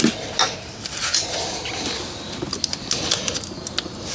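Irregular light clicks and rustling of a car's wiring harness and its plastic connectors and loom being handled.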